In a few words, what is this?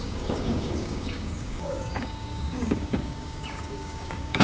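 mop bucket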